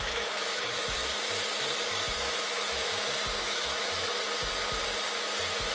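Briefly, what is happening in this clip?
Personal bullet-style blender running steadily, blending watermelon cubes and ice into a slushy margarita, with a motor hum under the whirr.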